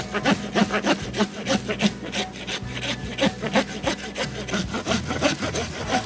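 Glock entrenching tool's folding push-saw blade cutting back and forth through a small standing tree trunk in quick, even strokes.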